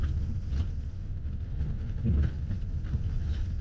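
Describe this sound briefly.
Road noise inside a moving coach bus: a steady low rumble of the engine and tyres, with a few light knocks from the road.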